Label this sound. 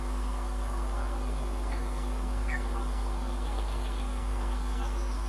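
bird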